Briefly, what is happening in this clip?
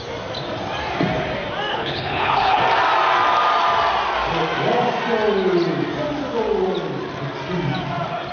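Live basketball game sound in an echoing sports hall: the ball bouncing on the hardwood court, sneakers squeaking and indistinct voices of players and spectators.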